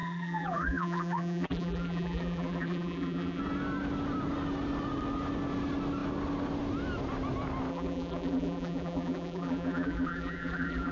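Outboard motor of a small aluminium fishing boat running at full throttle: a steady engine drone under the rush of wind and water against the hull. About two seconds in the sound breaks off for an instant and the engine note comes back slightly higher.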